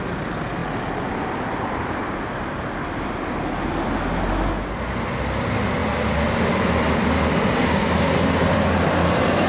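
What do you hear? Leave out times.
Buses and other road traffic passing close by.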